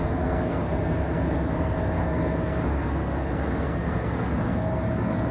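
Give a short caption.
Large ship's diesel engine running steadily, heard up close, a loud continuous machine drone with a higher whine that comes and goes.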